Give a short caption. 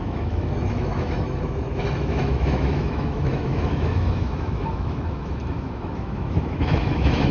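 Hiroden 700-series tram No. 707 rolling through a street-track junction toward the listener, a low rumble growing louder.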